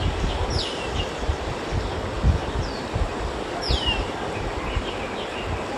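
Outdoor ambience: wind buffeting the microphone in low gusts over a steady background hiss, while a bird gives several short, downward-sweeping calls and a few softer chirps.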